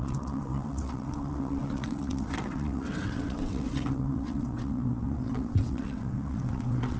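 Loose soil being scooped and scraped out of an in-ground water shut-off valve box: scattered small scrapes and clicks, with one sharp knock about five and a half seconds in. A steady low machine hum runs underneath.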